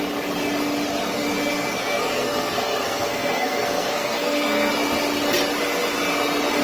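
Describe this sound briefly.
Steady rushing air-handling noise with a low hum, like ventilation blowers running inside a submarine's steel compartment.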